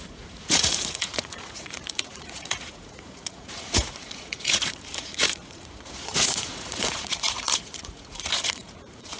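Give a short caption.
Dry wooden sticks and poles being handled and pushed upright into the ground, faint, with scattered knocks and clicks over a dry crackling rustle.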